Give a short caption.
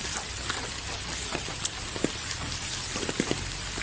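Light rain on a window pane: many small irregular drop ticks over a soft, steady hiss.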